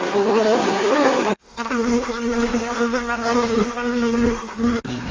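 Bee buzzing in two takes: a buzz that wavers in pitch, then after a brief break about one and a half seconds in, a steadier, lower buzz. Near the end it gives way to a low rumble.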